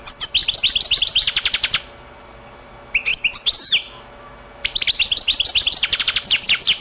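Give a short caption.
Birds chirping and singing in rapid high trills and short calls.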